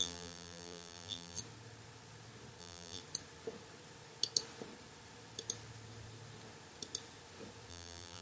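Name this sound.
clicks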